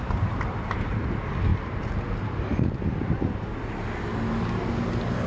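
Steady low rumble of outdoor vehicle noise, with a few faint clicks.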